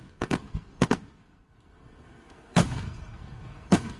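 Aerial fireworks shells bursting. A quick string of sharp cracks comes in the first second, then a pause, then two loud booms about a second apart, each with a short echo.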